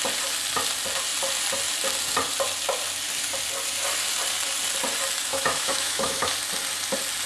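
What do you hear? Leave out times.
Cumin seeds and ginger-garlic paste sizzling in hot oil in a non-stick frying pan: a steady hiss. Through it, a wooden spatula stirs and scrapes, knocking against the pan at irregular moments.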